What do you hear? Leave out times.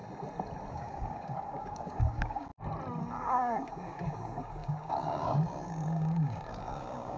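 Underwater sound picked up by a diving camera: gurgling, bubbling water with irregular low thumps.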